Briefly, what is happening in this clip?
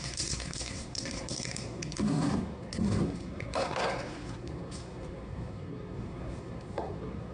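Aerosol spray-paint can hissing in short bursts.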